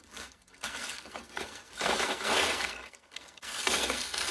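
Loose empty plastic lip balm tubes poured from a plastic bag into a plastic bin, clattering and rattling against each other, loudest in two spells about two seconds in and near the end.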